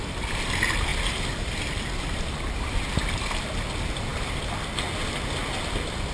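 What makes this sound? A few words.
background noise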